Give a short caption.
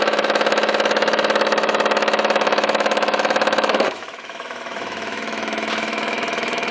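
Small electric motor spinning the rotor of a persistence-of-vision LED clock display: a steady mechanical whir with a fast flutter.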